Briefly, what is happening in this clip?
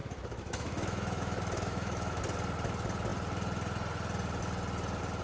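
John Deere D105 lawn tractor's Briggs & Stratton engine running steadily just after starting, run briefly after an oil and filter change so the new filter fills with oil.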